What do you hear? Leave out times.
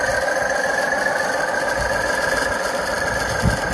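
Sound card in a model locomotive playing a recorded British Rail Class 37 'growler' diesel engine running, heard from the loco's small onboard speaker.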